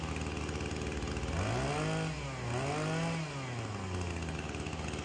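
Maruyama 23cc brush cutter engine idling, revved up twice in quick succession about one and a half seconds in, each rev rising and falling back to idle. It runs like a new engine.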